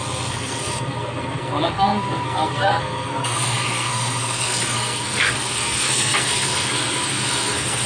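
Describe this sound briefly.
Gravity-feed air spray gun hissing as it sprays paint onto a car's fender, over a steady machine hum.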